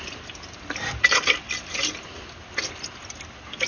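Windshield washer fluid pouring from a plastic jug into a nearly empty plastic washer reservoir, a faint, uneven trickle and splash.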